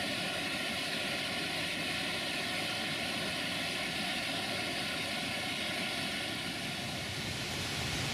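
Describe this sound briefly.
Steady rushing of falling water and river current, an even hiss with no distinct events.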